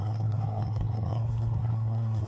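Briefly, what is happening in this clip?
CF Moto ZForce 800 side-by-side's V-twin engine running steadily as the machine drives along a trail, with light rattling of the bodywork.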